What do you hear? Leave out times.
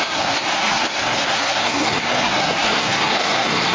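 O and S gauge model trains running on metal three-rail track: a steady whirring and rattling of motors and wheels.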